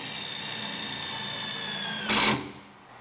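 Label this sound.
power tool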